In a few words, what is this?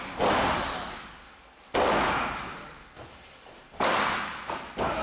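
body slam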